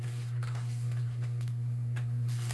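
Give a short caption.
Paper rustling and crinkling in a series of short bursts as the stiff pages of a hardcover picture book are turned, over a steady low hum.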